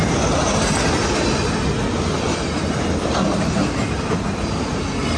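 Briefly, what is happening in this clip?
Freight train cars rolling past close by, steel wheels running on the rails.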